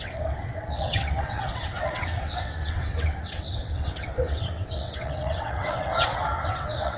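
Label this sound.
rooster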